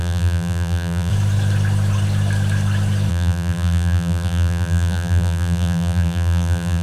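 Steady low hum with a faint watery trickle and hiss over it, like a fish tank's water pump or filter running.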